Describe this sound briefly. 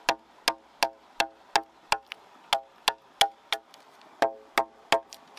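Machete chopping into a bark-covered wooden log: a short run of about six blows, a pause.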